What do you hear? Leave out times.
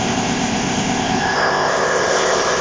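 Hoover Junior High Power Compact U2128 upright vacuum cleaner switched on.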